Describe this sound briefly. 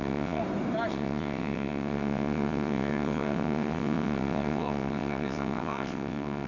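Engine and road noise of a moving vehicle heard from inside its cab: a steady, loud low drone while driving on a wet highway, with voices chattering faintly underneath.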